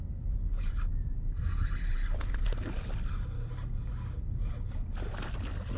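A fishing reel being cranked in a slow retrieve, a rasping whir that comes in spells over a steady low rumble. Near the end a hooked largemouth bass splashes at the surface.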